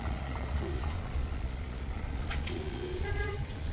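Street traffic with a steady low engine rumble and short vehicle-horn toots: a brief one about a second in, then two more in quick succession near the end. Two sharp clicks stand out, around one and two and a half seconds in.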